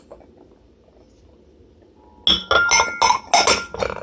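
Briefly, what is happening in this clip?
Ceramic tea-for-one set being stacked together: teapot, lid, cup and saucer clink against each other.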